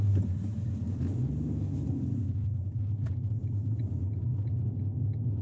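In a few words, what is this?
car engine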